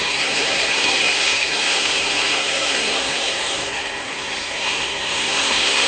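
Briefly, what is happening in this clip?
Homemade wood lathe spinning a wooden workpiece while a hand-held turning chisel cuts into it.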